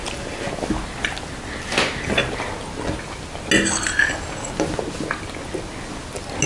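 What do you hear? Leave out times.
Close-up eating sounds: instant noodles slurped and chewed, forks scraping and clicking on plates.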